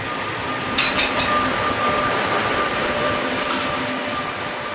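SNCF BB 17000-class electric locomotive passing close at slow speed: steady running noise with a faint steady tone, a brief clatter about a second in, then slowly fading.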